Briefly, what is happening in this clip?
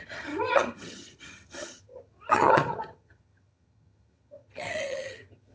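A person breathing in ragged gasps, with short whimpering sounds in between.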